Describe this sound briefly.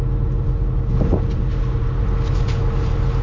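John Deere 9300 tractor's six-cylinder diesel engine running steadily under load while pulling a deep ripper, heard inside the cab.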